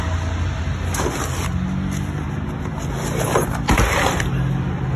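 Steady low vehicle rumble outdoors, with a single sharp clank about four seconds in.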